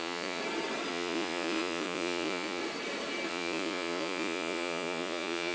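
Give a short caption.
Kirby G5 upright vacuum cleaner's motor running steadily while powering the carpet shampoo system, with only slight rises and falls in level.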